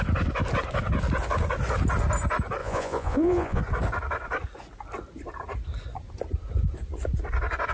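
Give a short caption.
A man panting, breathing hard after a steep three-hour climb up a mountain.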